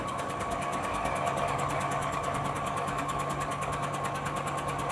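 Electric starter cranking the Murray riding mower's 18 hp Briggs & Stratton twin-cylinder engine with its spark plugs out, spinning fast and evenly with a rapid regular ticking and a steady whine, stopping at the end. The engine is being turned over to blow water out of its hydrolocked cylinders.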